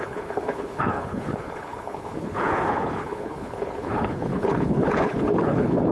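Mountain bike ridden fast down a dirt singletrack: tyres on loose dirt and rocks, with frequent sharp rattles and knocks from the bike over roots and stones, and wind buffeting the microphone.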